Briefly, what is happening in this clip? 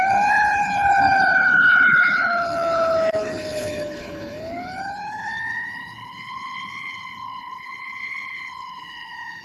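Fire engine siren wailing in long cycles.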